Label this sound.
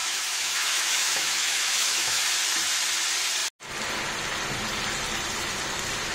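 frying food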